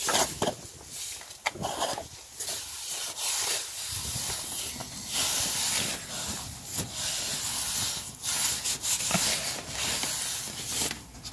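Used engine oil pouring in a thin stream from the sump drain hole into a drain container, a faint trickling, with a few small clicks and knocks.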